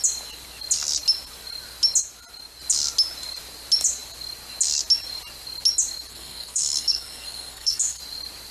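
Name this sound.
hummingbird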